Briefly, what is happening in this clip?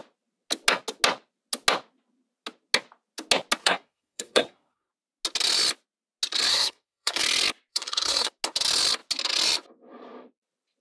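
Magnetic balls clicking sharply as they snap together, in quick clusters of clicks.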